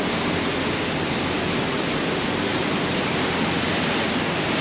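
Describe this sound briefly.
Steady, loud rush of wind and churning water on the open deck of a moving cruise boat, its wake foaming behind.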